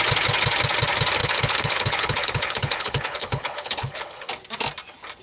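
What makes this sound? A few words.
diesel engine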